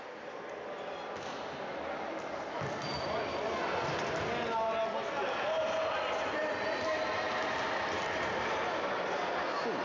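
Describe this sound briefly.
Indoor futsal match in an echoing sports hall: players and bench shouting, with the ball being kicked and bouncing on the hard court.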